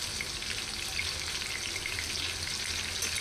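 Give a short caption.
Masala-coated fish pieces shallow-frying in hot oil over a high gas flame: a steady sizzle with constant small crackles and spatters.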